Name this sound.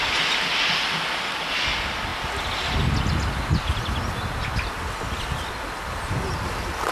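steam locomotive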